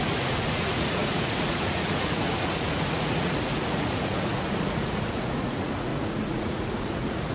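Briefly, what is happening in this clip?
Mountain stream water rushing and splashing over boulders, loud and steady.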